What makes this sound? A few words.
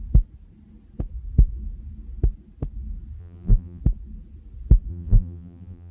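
heartbeat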